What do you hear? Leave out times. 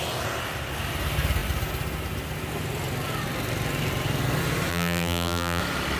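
A motor vehicle's engine running steadily, with faint voices in the background.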